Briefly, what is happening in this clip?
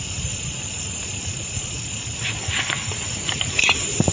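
Steady, high-pitched chorus of night insects with a fast pulsing trill.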